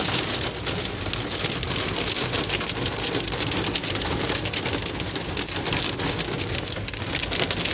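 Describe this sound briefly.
Torrential rain mixed with hail pelting a car's roof and windshield, heard from inside the car: a steady, loud, dense patter of countless small impacts.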